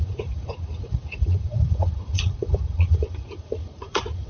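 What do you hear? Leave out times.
Close-miked eating by hand: fingers working rice and fried fish on a plate, and chewing.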